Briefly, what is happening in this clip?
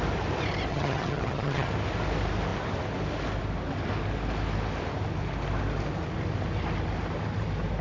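Boat engines running with a steady low hum, over the wash of surf and wind buffeting the microphone.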